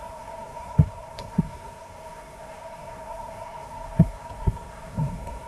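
Dull low thumps in two pairs, a few seconds apart, over a steady two-tone electrical hum.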